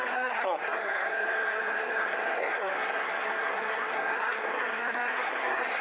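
VAZ 2108 rally car's four-cylinder engine running at high, steady revs under full throttle, heard from inside the cabin. Its pitch dips briefly less than a second in, then holds level and eases slightly near the end.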